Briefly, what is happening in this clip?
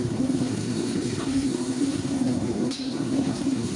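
Commercial gas wok range running at full flame with its extractor hood, a loud steady rushing noise.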